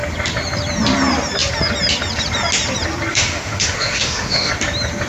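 Ducks preening and ruffling their feathers, a string of short feather rustles and flaps, while small birds chirp quickly and high in the background.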